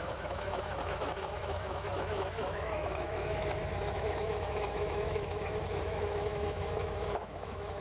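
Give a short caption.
Portable blender's motor running.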